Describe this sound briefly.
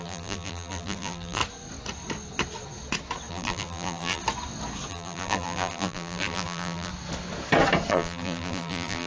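Footsteps and the small knocks of a shovel and a basin of cabbage being carried and set down.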